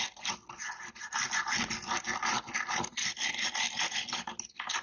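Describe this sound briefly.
A stiff brush scrubbing rapidly back and forth over a diecast model car body, working the softened paint off the bare metal.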